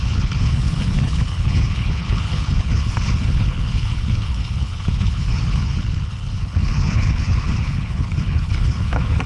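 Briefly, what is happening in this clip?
Heavy wind rumble on the microphone of a bike-mounted camera riding down a gravel track, with the tyres crunching over the gravel and now and then a sharp rattle or knock from the bicycle.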